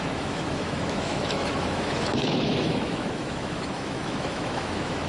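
One sharp thud about two seconds in, fading quickly, over a steady hiss: an aikido partner's breakfall slapping the tatami mat as he is thrown.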